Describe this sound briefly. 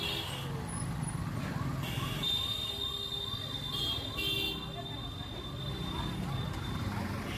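Busy street noise with voices and repeated vehicle horns.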